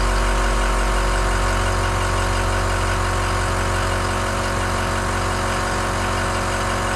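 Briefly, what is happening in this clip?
Smittybilt 2781 12-volt air compressor running steadily while inflating a truck tire, over a truck engine idling.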